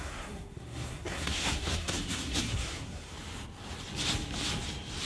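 Wind buffeting the microphone on an open boat, gusting unevenly over a steady low rumble.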